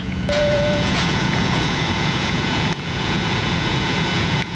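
Cabin noise of a Boeing 737-700 taxiing, its jet engines running with a steady, even rush. A short steady beep sounds about half a second in.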